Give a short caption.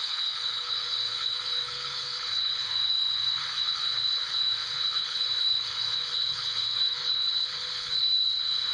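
Electric horse clippers running with a steady high whine as they clip the hair on a horse's face.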